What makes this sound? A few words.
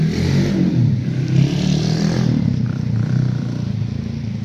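vehicle engine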